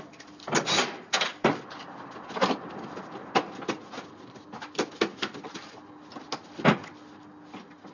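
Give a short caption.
Irregular knocks, clunks and rattles of the Tesla Model S's plastic frunk tub and trim being refitted and tools being handled against them.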